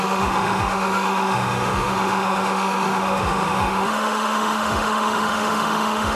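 Small metal lathe running with a steady motor hum while a carbide insert tool turns a metal workpiece. The sound changes abruptly about three and a half seconds in.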